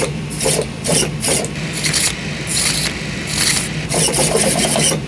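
A plastic RC drift car chassis being handled and turned in the hands: a string of short rubbing and scraping noises, about two a second.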